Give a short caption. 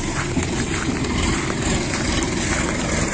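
Sonalika tractor's diesel engine running steadily as it pulls a trailer fully loaded with paddy, a continuous low rumble.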